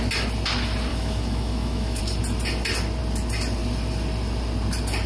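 Scattered short dry clicks and rustles, some in quick clusters, as a chinchilla rabbit doe moves her head in a hay nest, licking her newborn kits. They sit over a steady low hum with a faint steady tone.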